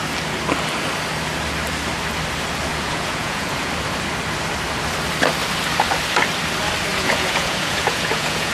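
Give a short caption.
Aquarium air pump humming steadily while its air stones bubble in a bucket of water and worm castings, aerating the compost tea, with a few sharp knocks and clicks of handling.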